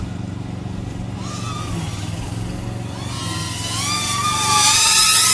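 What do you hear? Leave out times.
DJI Avata FPV drone, rebuilt with the Axisflying 3.5-inch motors and propellers, whining in flight.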